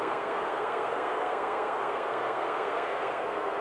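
Large stadium crowd booing, a loud steady mass of voices with no break.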